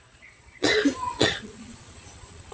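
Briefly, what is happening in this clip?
A person coughing.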